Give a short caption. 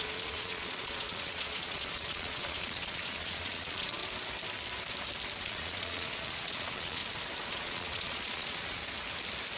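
Heavy rain falling steadily on the street, grass and parked cars, with sharp drop hits close by. Faint church bell chime notes sound at times beneath the rain.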